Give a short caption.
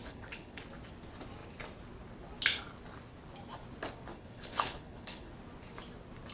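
Close-miked chewing and mouth sounds of a person eating fast food.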